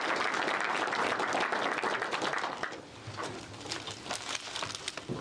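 Audience applauding, dying away about halfway through to a few scattered claps.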